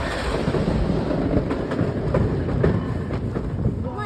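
Wooden roller coaster train rolling over wooden track, a steady rumble with scattered sharp clacks. It eases a little toward the end as the train slows into the covered brake run and station.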